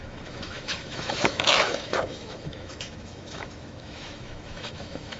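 Sheets of paper rustling and being shuffled, most of it in a stretch of about a second and a half, followed by a few faint rustles.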